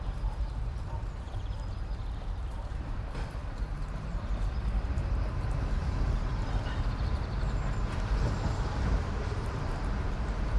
all the mornings of the ... - mar 19 2013 tue